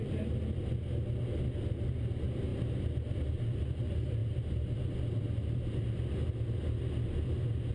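Steady, loud rush of airflow and wind inside a Grob G103 glider's cockpit on aerotow, a constant low rumble that does not change.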